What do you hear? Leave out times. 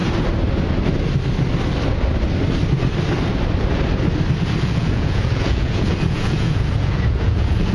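Double-stacked container cars of a long intermodal freight train rolling past close by: a steady rumble of steel wheels on rail with clickety-clack.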